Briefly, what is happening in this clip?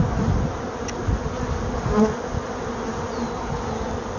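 Honey bees buzzing over the frames of an opened hive: a steady hum, with a few light clicks and knocks.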